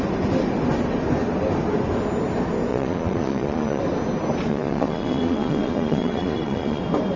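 Indian Railways LHB passenger coaches passing at speed, a steady heavy rumble of steel wheels on the rails with some clickety-clack. A faint high-pitched wheel squeal comes in around the middle and again later.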